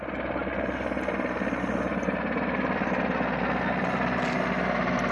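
Air ambulance helicopter flying overhead: a steady, fast beating from the rotor over engine noise.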